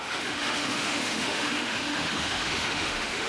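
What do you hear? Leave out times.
Bathtub tap running into a shallow bath.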